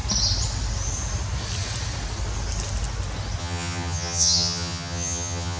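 Outdoor ambience: a high-pitched chirping call about half a second in and another about four and a half seconds in, with a few fainter short chirps between, over a low steady rumble.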